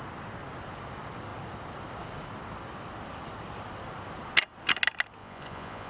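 1968 Ford Mustang's 289 cubic-inch V8 idling steadily. About two-thirds of the way through, a quick run of four sharp clicks is the loudest sound, and the engine sound briefly cuts out around them.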